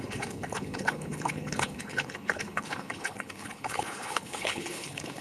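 A dog feeding at a metal bowl: quick, irregular clicks and clinks of its mouth against the bowl, thinning out near the end as it lifts its head.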